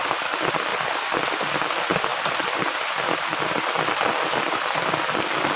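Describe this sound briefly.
Heavy rain falling steadily, a dense, unbroken hiss of drops.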